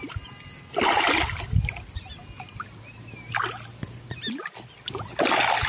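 A hooked fish thrashing and splashing in shallow water at the shoreline as it is brought in, in two bursts: one about a second in and a louder one about five and a half seconds in.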